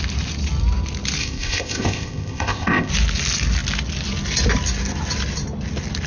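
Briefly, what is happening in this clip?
Fresh lemongrass stalks being handled and bent into a stainless steel pot: rustling and crinkling, with scattered sharp cracks and knocks.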